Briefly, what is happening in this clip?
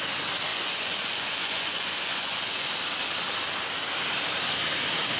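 Caterpillar 3306 inline-six diesel of a Sullair portable air compressor running steadily.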